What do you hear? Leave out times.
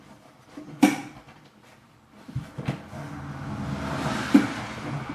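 Vinyl flooring being handled and worked in along the wall edge: a few sharp knocks.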